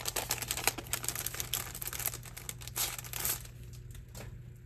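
Crinkling and rustling of clear plastic sleeves and packaging as thin steel craft cutting dies are handled, with many small clicks; it dies down after about three and a half seconds.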